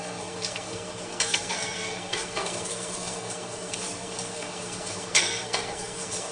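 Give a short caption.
Spatula scraping and tapping on a frying pan and plate in short, scattered clicks while small pancakes are lifted out, over a steady low hum.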